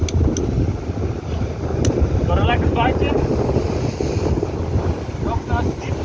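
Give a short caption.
Wind buffeting the microphone over surf breaking on a rocky shore, with faint voices now and then.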